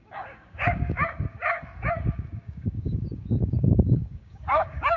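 A dog barking in short, sharp barks: about five in quick succession, a pause, then two more near the end. Between them there is a low rumbling noise.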